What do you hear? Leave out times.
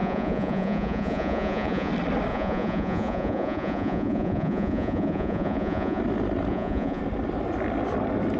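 Mil Mi-24 Hind attack helicopter flying past: the main rotor beats steadily over the turbine engines.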